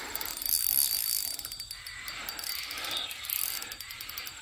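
Fishing reel clicking faintly in soft, repeated bouts while a big hooked carp is played on the line, with crickets chirping in the background.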